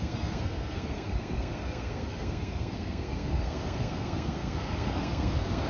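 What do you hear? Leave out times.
Heavy surf from a rough sea breaking on rocks and a seawall: a loud, steady roar of churning white water.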